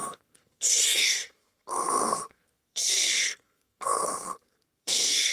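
A person voicing exaggerated snoring by mouth: rhythmic, breathy snores about once a second, alternating drawn-in and blown-out breaths.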